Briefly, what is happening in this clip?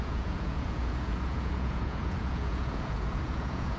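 Road traffic passing steadily, a continuous rumble.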